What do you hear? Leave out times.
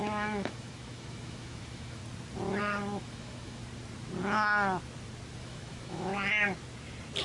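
Domestic cat meowing over and over.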